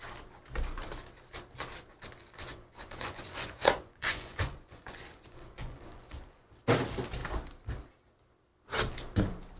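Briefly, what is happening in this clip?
Sealed 2023 Bowman's Best trading-card packaging torn open and crinkled by hand, in bursts of tearing and rustling with short pauses between.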